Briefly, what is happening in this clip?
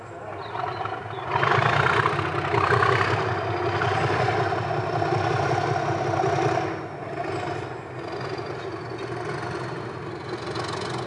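Diesel locomotive approaching at low speed hauling coaches.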